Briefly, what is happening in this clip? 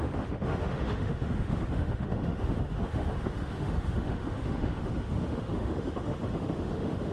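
Motorcycle riding along at a steady speed: its engine note mixed with heavy wind rumble on the microphone, even and unbroken.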